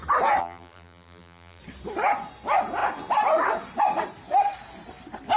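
Several small dogs barking: about a dozen short, high barks at uneven intervals.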